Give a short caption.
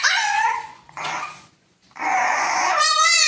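French bulldog puppy yelping and howling in a string of high calls.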